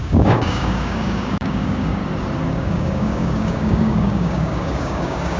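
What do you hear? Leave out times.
Yutong electric trolleybus passing close by in street traffic: a steady low hum over road noise.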